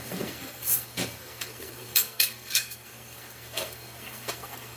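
Tableware clinking: utensils knocking against dishes and glasses while food is served, a handful of short sharp clinks in the first few seconds, over a steady low hum.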